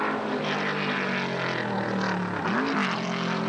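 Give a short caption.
Vintage sports racing car engines running at speed on a race circuit. The engine note slides down in pitch.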